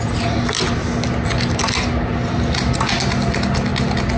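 A few scattered light clicks and taps, the sharpest a little before the halfway point and a small cluster around three seconds in, over a faint steady hum.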